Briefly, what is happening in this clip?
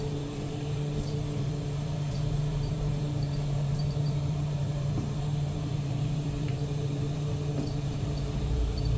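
Steady low machine hum from a running motor.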